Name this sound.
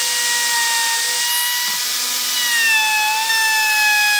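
power tools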